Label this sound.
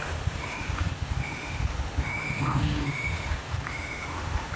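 bird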